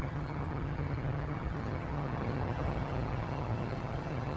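Steady low rumble and hiss of outdoor city background noise, with no distinct events.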